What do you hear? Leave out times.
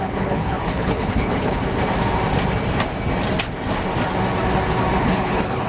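1928 Peter Witt 'Ventotto' tram running, heard from inside its cab: a steady hum and rattle.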